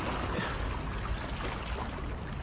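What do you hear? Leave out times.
Sea water washing and splashing against the rocks at the water's edge.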